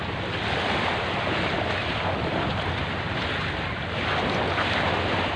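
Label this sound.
waves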